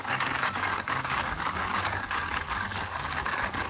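Small wooden hand cart rattling and scraping as it is dragged along a sandy path, a steady crackly noise full of small clicks.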